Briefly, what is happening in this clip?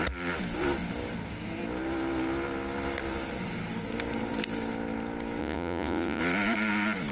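Dirt bike engine revving up and dropping back over and over as the rider works the throttle and shifts along a muddy trail.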